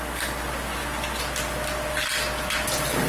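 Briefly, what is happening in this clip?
Plastic clicks and rattles from a toy disc-shooter being handled.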